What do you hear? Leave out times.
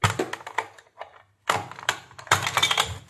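Plastic housing of an electric steam iron being pried apart with a small screwdriver and handled: irregular clicks, scrapes and rattles of plastic parts, coming in bursts with short pauses.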